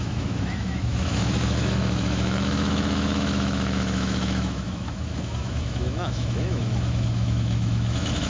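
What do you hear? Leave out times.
Big-block V8 of a lifted Chevy truck running under load against a tow rope, revving hard in several long surges and dropping back in between.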